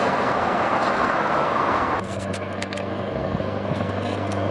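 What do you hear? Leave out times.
Straight-piped heavy diesel truck passing close with a loud, rough exhaust.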